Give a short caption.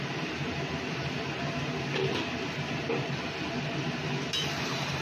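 Chicken and masala cooking in a kadai over a high gas flame: a steady hiss and low hum, with a few sharp clinks of metal against the pan.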